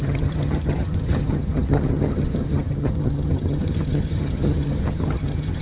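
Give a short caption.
Heavy wind buffeting on the camera microphone from a gravel bike descending at speed, with the tyres rumbling over the concrete road. The rumble is loud and steady throughout.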